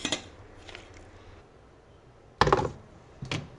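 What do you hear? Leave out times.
Stainless steel bowl clinking and knocking as broccoli florets are mixed by hand in a paste.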